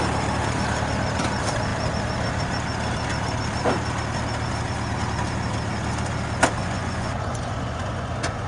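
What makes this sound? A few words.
combine harvester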